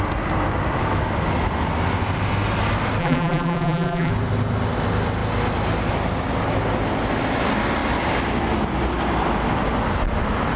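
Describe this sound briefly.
Heavy diesel lorries pulling round a roundabout and driving past close by, over a continuous run of road traffic noise.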